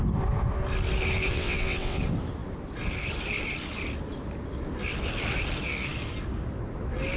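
Spinning reel being cranked in a slow retrieve: a whirring about once every second and a half as the handle turns. Wind rumbles on the microphone, strongest at the start.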